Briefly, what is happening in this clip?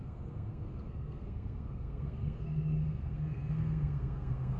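City traffic rumble heard from inside a car waiting at a red light.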